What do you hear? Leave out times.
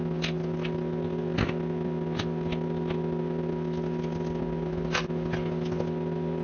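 Scattered clicks and knocks of PVC slatwall panels being handled and fitted against a wall.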